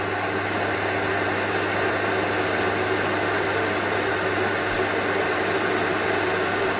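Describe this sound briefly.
Steady, loud rushing noise with a constant low hum underneath, like a machine or engine running.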